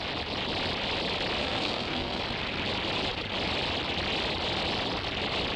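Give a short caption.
A steady, loud rushing roar with a hiss.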